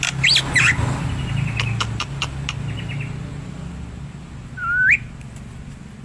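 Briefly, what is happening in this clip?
Black-winged starling singing: a string of varied whistled notes and chattering clicks.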